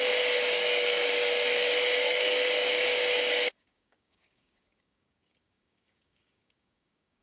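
Electric angle grinder running with a steady whine, which cuts off suddenly about three and a half seconds in and leaves near silence.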